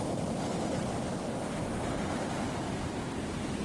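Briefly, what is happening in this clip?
Sea surf breaking offshore and washing up a sandy beach: a steady rush of water that swells and eases gently as the waves come in.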